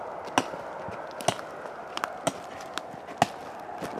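Small hatchet chopping into a hawthorn trunk: a string of about eight sharp blade strikes on hard wood, at an uneven pace of roughly one every half second to second.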